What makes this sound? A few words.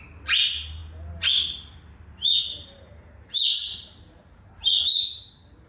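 parrot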